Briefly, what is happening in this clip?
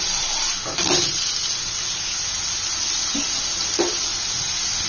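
Besan chilla batter sizzling in oil on a nonstick tawa, a steady hiss of frying. A metal spatula scrapes and taps against the pan several times as it is worked under the pancake.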